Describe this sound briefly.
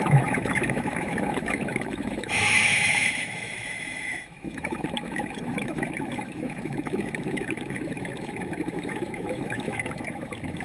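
Muffled underwater rumble heard through a camera housing.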